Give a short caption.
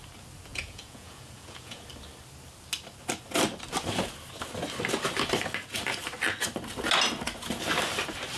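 Cardboard boxes and plastic packaging being handled and opened by hand: scattered clicks, taps and rustles.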